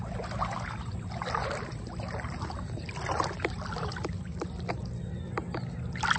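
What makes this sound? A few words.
wading footsteps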